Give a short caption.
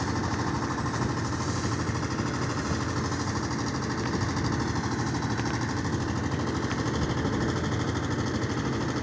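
A crane barge's diesel engine runs steadily alongside while its deck crane works, with a few short, louder knocks and clanks scattered through.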